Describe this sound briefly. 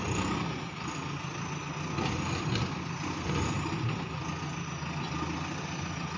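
Backhoe loader's diesel engine running steadily as the machine works its way down a steep rocky slope.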